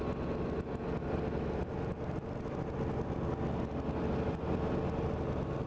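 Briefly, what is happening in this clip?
Helicopter in flight: steady engine and rotor noise, heard from inside the cabin.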